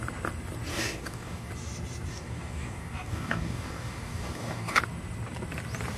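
A puppy's claws tapping and scraping against a sliding glass door and its metal frame: a few sharp clicks, the loudest at the start and another about four and a half seconds in, over a steady low rumble.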